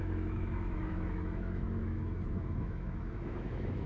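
Steady rumble of wind buffeting and road noise on the microphone of a camera on a moving bicycle, with a low hum underneath that fades out about halfway through.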